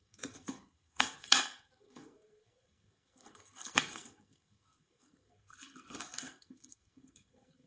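Kitchen knife cutting through a long green capsicum on a plastic cutting board: a few short, crisp crunching cuts, the loudest about one and a half seconds in, with more near four and six seconds in.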